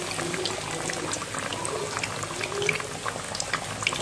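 Gram-flour-battered potato and aubergine pakoras deep-frying in hot oil: a steady sizzle with dense, continual small crackles and pops.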